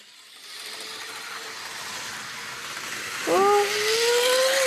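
Small electric motor of a toy model train whirring steadily as it runs along the track. About three and a half seconds in, a long drawn-out voice sound rises in pitch and then holds, louder than the whir.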